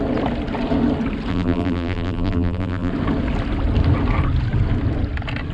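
Wind buffeting the microphone over water rushing along the hull of a moving kayak, a steady noise with a heavy low rumble.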